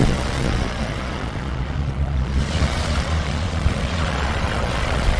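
Small sea waves lapping and washing onto a shallow shore, with a swell of wash about halfway through. Wind buffets the microphone, adding a steady low rumble under the water.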